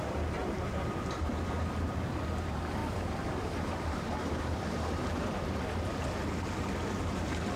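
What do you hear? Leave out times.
A boat motor runs steadily with a low hum over water and wind noise.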